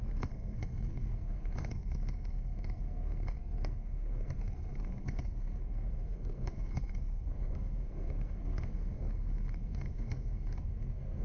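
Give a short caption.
Jeep Renegade driving along the road: a loud, steady low rumble of tyres and engine, with scattered small knocks.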